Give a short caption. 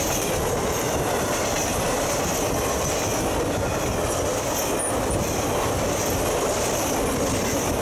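Triple Crown RoadRailer trailers rolling past on their rail bogies: a steady, loud rumble of steel wheels on rail with a rhythmic clatter over the rail joints.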